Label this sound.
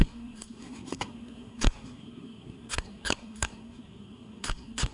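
welding machine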